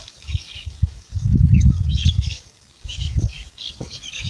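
Small birds chirping in short, scattered calls, with low rumbles on the microphone about one and a half seconds in and again just past three seconds.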